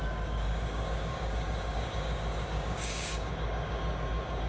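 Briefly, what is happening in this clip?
Diesel-electric freight locomotive running with a steady whine.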